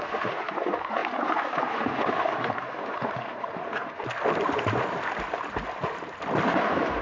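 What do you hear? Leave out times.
Dogo Argentinos splashing and wading through a shallow stream, with water sloshing and splashing.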